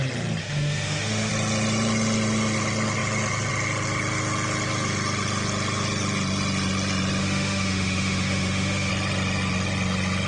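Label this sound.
car engine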